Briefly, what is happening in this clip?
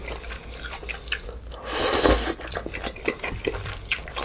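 Close-miked eating of bulgogi hot pot with glass noodles, kimchi and rice: wet chewing and smacking with many small clicks, and several louder slurps spread through.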